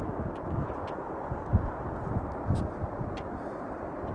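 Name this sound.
airplane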